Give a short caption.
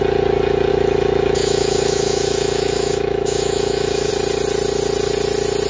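Air spray gun hissing as it sprays primer surfacer.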